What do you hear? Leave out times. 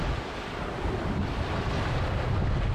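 Gentle surf washing onto a sandy beach, with wind buffeting the microphone as a heavy low rumble under the steady wash of the waves.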